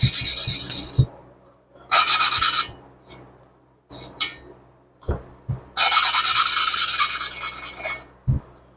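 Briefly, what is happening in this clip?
A valve being hand-lapped into its seat in a VW Type 4 (1976 Porsche 912E) aluminium cylinder head.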